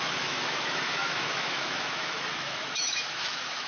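Busy street-market ambience: a steady wash of noise, with a short clatter of sharp clicks about three seconds in.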